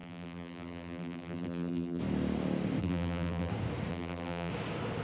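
A motor vehicle running close by, engine rumble and road noise swelling to a peak about halfway through and staying fairly loud afterwards.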